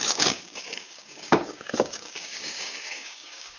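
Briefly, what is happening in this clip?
Plastic packaging being crinkled and torn open by hand: a few sharp crackles, a stretch of steady rustling.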